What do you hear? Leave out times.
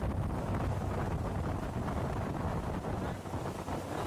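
Pershing 70 motor yacht at high speed: wind buffeting the microphone over the rush of the wake and spray, with a steady low drone from its twin engines underneath.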